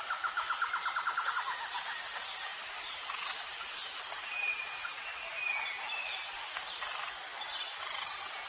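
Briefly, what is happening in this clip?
Natural ambience.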